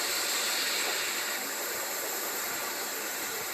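Standing steam locomotive giving off a steady hiss of steam.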